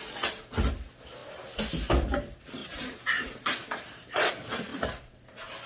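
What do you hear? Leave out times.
Plastic wrap and bubble-wrap packaging crinkling and rustling as grill parts are handled and unwrapped, with scattered clicks and a few dull thumps as pieces are set down.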